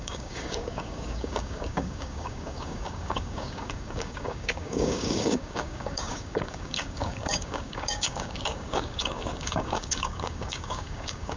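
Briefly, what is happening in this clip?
A person eating close to a clip-on microphone: chewing and crunching duck larb with raw vegetables, with many short scattered clicks of spoon and fingers on the plate.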